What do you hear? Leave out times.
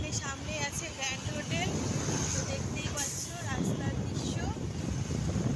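Steady road and traffic noise heard from a moving vehicle in city traffic, with wind on the microphone.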